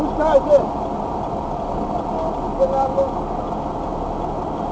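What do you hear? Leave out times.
Car running steadily, heard from inside its cabin.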